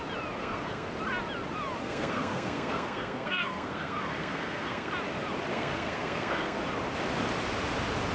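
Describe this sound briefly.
Seabird colony calling.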